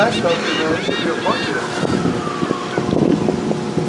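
Distant, unclear voices outdoors, with a long tone that slowly falls in pitch through the middle.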